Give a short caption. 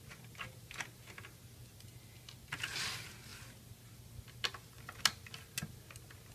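Scattered small clicks and taps of a screwdriver and small metal parts while the screws holding the faceplate of a BMW E46 CD53 radio are taken out.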